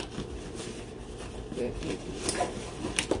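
Soft rustling and a few light clicks as a pair of plastic Beats headphones is picked up and handled.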